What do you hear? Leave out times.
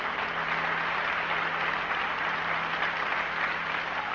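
Studio audience applauding steadily.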